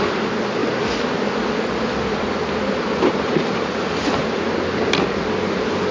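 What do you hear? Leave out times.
Steady buzzing of a honeybee colony in an opened hive being worked frame by frame.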